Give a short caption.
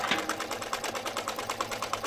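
Small electric motor driving a miniature belt-driven grinder, giving a fast, even rattle throughout.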